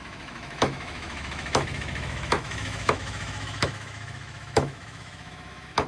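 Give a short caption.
Cleavers chopping fish on wooden chopping blocks.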